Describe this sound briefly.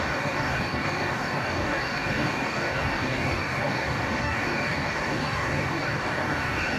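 LNER Azuma Class 800 bi-mode train running past on its underfloor diesel engines: a steady engine hum over wheel-on-rail rumble.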